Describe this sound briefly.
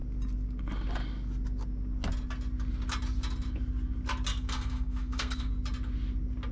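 Clinks, clicks and knocks of dishes and cookware being handled (a spoon with a bowl and soup pot, a plate of biscuits, and a portable camping gas stove's plastic case), scattered through, over a steady low mechanical hum.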